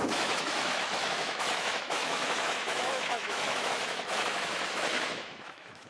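Sustained automatic gunfire: a dense, unbroken clatter that dies away near the end.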